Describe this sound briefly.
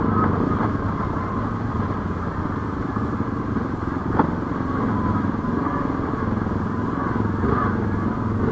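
ATV engine running steadily.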